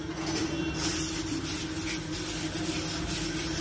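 Aerosol chain-cleaner spray hissing in a steady jet from about a second in, sprayed onto a greasy clutch pin to clean it. A steady low hum sits underneath.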